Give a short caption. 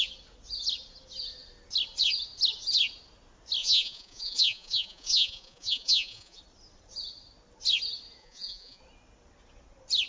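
A small bird chirping.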